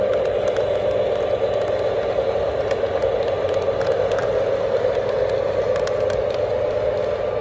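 Lionel model train running on its track: a steady motor hum with scattered light clicks and rattles.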